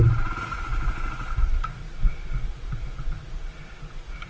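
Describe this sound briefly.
Dual-sport motorcycle engine running on a rough trail, revving up and easing off.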